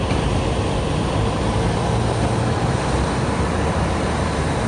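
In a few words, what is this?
traffic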